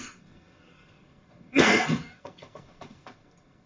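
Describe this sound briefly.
A man coughing.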